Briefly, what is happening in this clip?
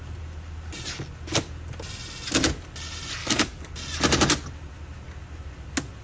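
Ridgid 18V cordless driver running in several short bursts, driving the screws that hold the head unit into the dash.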